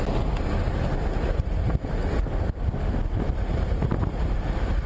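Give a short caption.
Steady low rumble of a car driving along a highway: engine, tyre and wind noise heard from inside the moving vehicle.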